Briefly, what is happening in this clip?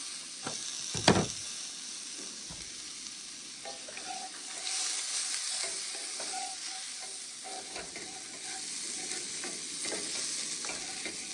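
Knife chopping bacon on a plastic cutting board, a string of sharp taps.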